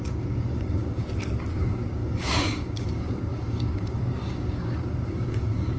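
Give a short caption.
A man eating a burger: knife and fork scraping and clicking on a paper tray, with chewing, over a steady low hum.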